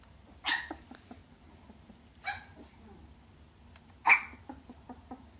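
A puppy barking: three short, high barks about two seconds apart, the last the loudest, with faint light ticks between them.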